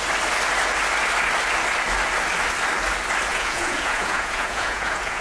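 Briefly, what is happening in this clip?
Audience applauding.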